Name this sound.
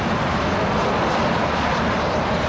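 jet airliner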